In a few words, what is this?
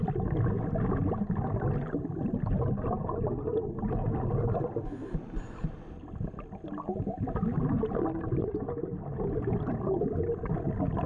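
diver bubbles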